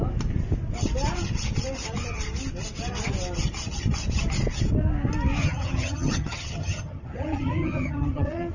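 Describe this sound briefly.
Large steel fish-cutting knife being sharpened on a flat whetstone.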